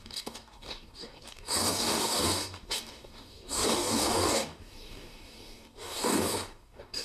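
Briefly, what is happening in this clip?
Close-miked eating of yukgaejang cup noodles.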